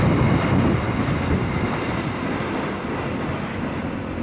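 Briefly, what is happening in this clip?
Container freight train passing.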